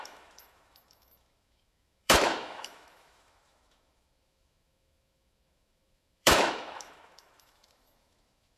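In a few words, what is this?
revolver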